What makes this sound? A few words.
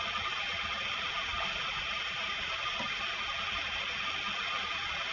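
background hiss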